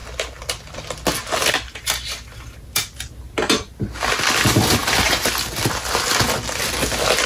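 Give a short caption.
Bubble wrap crinkling and rustling as it is folded around a mug.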